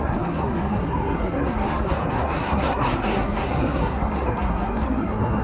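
Paintbrush rubbing thinned yellow oil paint onto canvas in short strokes, a soft brushing about three times a second from about one and a half seconds in, over a steady low background hum.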